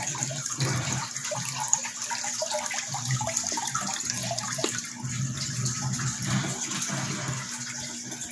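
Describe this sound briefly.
Steady running water in a turtle tank, an even trickling hiss.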